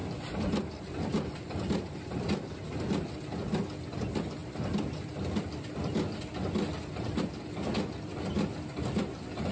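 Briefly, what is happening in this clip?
Tractor-drawn small square baler at work.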